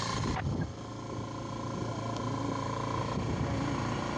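Motorcycle running along a road at speed, with engine and wind noise on the microphone; the sound dips about half a second in, then runs steady.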